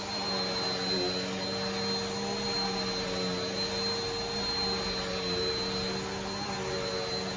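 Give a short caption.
Upright bagless vacuum cleaner running steadily over carpet with a high whine.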